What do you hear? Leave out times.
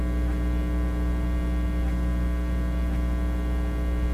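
Steady electrical mains hum with a stack of evenly spaced overtones, unchanging throughout.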